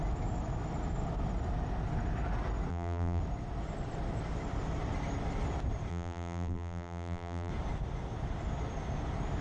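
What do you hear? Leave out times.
A 2015 Kenworth T680 semi-truck under way, its diesel engine running steadily with road noise, heard from inside the cab.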